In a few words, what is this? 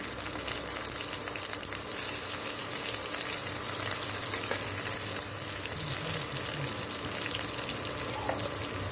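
frying food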